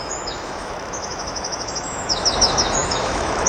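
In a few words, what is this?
birds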